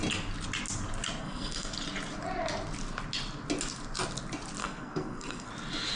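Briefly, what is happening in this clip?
Eating sounds: many short clicks and clinks of tableware, with chewing.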